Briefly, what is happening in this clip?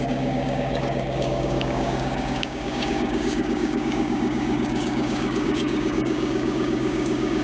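2012 Dodge Charger R/T's 5.7 Hemi V8 idling through an aftermarket exhaust.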